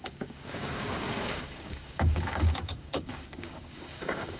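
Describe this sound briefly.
Sharp plastic clicks and small knocks from the truck cab's controls being handled, the steering-column stalk flicked and door-panel switches worked, some clicks in quick runs. No engine is running.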